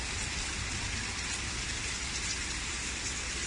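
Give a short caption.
Typhoon storm: a steady hiss of intense rain under strong wind, with several low rumbling gusts.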